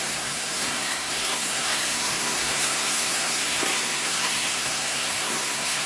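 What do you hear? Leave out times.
Meat sizzling on a Korean barbecue grill: a steady frying hiss with occasional faint ticks.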